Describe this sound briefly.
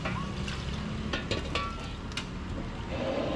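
Wok cooking on a high-output gas wok burner.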